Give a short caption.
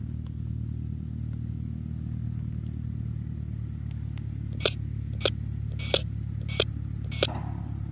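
An engine idling steadily with a low drone.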